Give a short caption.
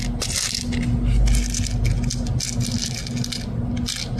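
Small nail-art rhinestones clicking and rattling against each other and a plastic triangle sorting tray as fingers tilt and stir them, in uneven bunches of small clicks.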